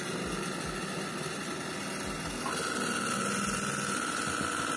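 Electric juicer, a Chinese-made Moulinex look-alike, running with nothing in it after being switched on: a steady motor hum with rattle, joined by a steady high whine about halfway in.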